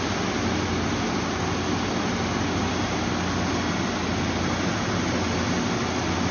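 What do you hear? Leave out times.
Sandingmaster KCSB-1300 51-inch single-head wide belt sander running steadily, with a constant loud whir of the sanding belt and motors as a glued-up panel travels through on the conveyor.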